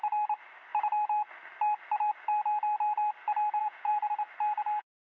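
Morse-code-style beeping: one steady tone keyed in rapid short and long pulses over a hiss of radio static. It cuts off suddenly near the end.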